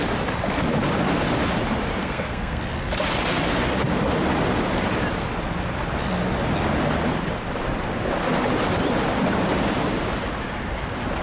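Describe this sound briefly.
Small waves washing in on the shore.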